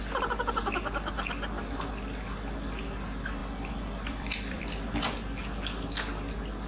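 Close-miked chewing and lip-smacking of fried chicken nuggets and a burger: scattered wet clicks and crisp crackles over a steady low hum, with a brief pitched sound in the first second or so.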